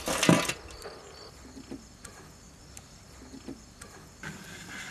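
Burning charcoal tipped from a metal pan onto the metal lid of a large biryani pot for dum cooking: a brief clatter ending in a knock in the first second. Crickets then chirp steadily, with a few small clicks.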